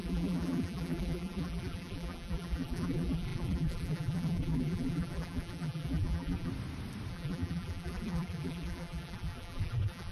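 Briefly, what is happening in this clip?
Heavy rain falling steadily.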